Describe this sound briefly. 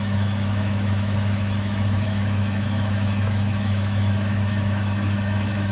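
Arçelik 7103 Y front-loading washing machine running its wash, a steady low motor hum.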